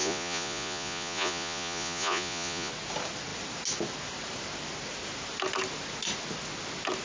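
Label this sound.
loom bands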